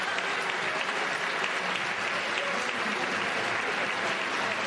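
Large theatre audience applauding steadily as the curtain closes.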